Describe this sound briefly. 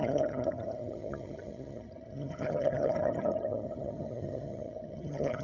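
Scuba diver breathing through a regulator, heard underwater.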